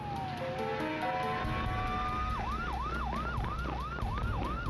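Police car siren: a slow wail that falls and rises, then switches about two and a half seconds in to a fast yelp of about three cycles a second, over a low rumble.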